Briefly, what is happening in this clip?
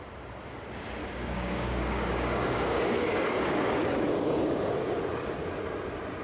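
Electric train passing close by.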